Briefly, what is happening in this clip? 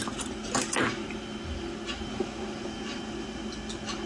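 Lock picks clicking and scraping against the pins of an M&C Matrix high-security lock: a string of sharp metallic clicks.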